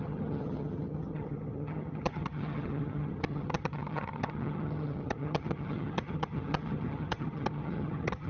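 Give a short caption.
Fireworks display going off in quick succession.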